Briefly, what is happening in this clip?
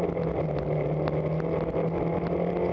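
Rally car engine heard from inside the cabin at speed on a snowy stage.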